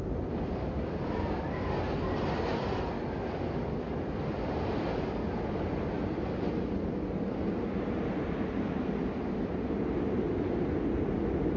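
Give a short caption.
Strong winter storm wind blowing hard: a steady, deep rushing that swells in gusts and grows louder.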